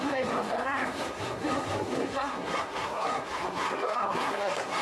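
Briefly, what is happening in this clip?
Hand saws cutting plywood and timber formwork boards in quick back-and-forth strokes.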